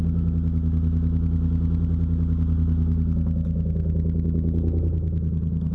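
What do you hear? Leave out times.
A 2013 Ford F-150's 5.0L Coyote V8 idling steadily through its 3-inch Roush catback, just after a cold start.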